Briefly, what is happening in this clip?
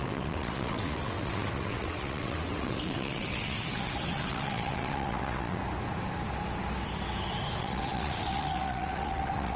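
Racing go-kart running at speed, heard onboard: a steady rumble with a high whine that dips and rises again several times as the kart slows for corners and accelerates out.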